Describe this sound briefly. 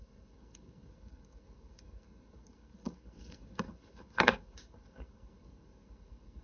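A few small clicks and scrapes from tweezers and a small metal model part being handled.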